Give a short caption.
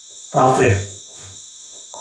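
A man speaking in short phrases with long pauses between them.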